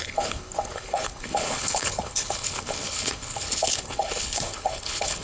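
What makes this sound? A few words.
cow grazing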